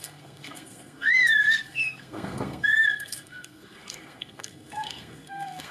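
A small domestic animal crying in short, high-pitched calls that rise and fall: two clear cries in the first half, then fainter, lower ones near the end.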